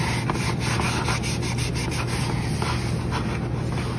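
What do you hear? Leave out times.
Clay slurry and scraps being scraped and wiped out of a pottery wheel's splash pan into a bucket: irregular rubbing and scraping with small knocks, over a low steady hum.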